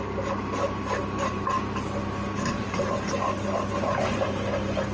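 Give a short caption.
Wire whisk stirring flour into melted butter for a roux in a non-stick saucepan.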